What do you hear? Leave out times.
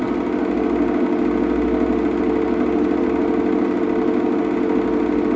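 Steady, unchanging mechanical whirr of a cine film projector running, with no change as the aircraft pass. It is the projector's own noise, not the sound of the helicopters.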